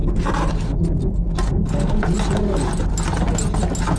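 Steel ladle stirring thick idli batter in a stainless steel bowl, scraping and clinking against the sides in quick, irregular ticks.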